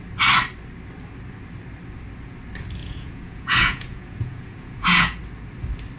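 A person's breathing: three short, sharp breaths, one near the start and two about a second apart near the end.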